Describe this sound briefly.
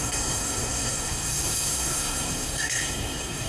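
Metal spatula stirring and scraping a besan and ghee mixture in a frying pan, with a faint steady sizzle. A few sharp clinks of a spoon against a small steel bowl.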